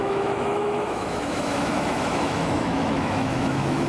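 Heavy city traffic, with a box truck and a garbage truck driving past close by: a loud, steady engine drone over road noise, its pitch sinking slightly as they pass.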